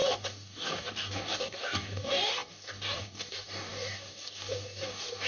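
Wet rubber dishwashing gloves rubbing over a soapy porcelain cup, giving short irregular squeaks over a wet rubbing sound. A steady low hum runs underneath.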